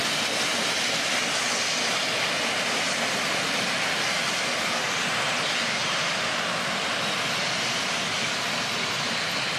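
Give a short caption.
Steady rumbling rush of a steam-hauled train's coaches rolling past on the rails, easing off slightly as the train draws away.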